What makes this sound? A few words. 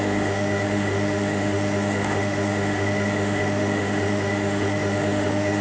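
mains hum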